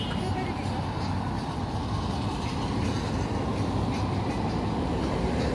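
Steady outdoor road-traffic noise: cars running along a nearby multi-lane road, with a faint low engine hum coming and going.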